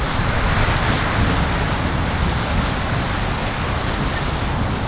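Riverside Geyser erupting: a steady rushing roar of its jet of water and steam, with a low rumble of wind on the microphone.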